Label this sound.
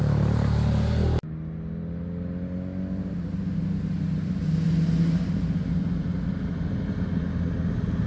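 motorcycle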